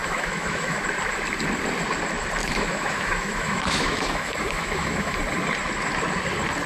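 Shallow creek water running over a gravel riffle, a steady faint rush, with a couple of small sharp ticks or splashes about two and a half and three and a half seconds in.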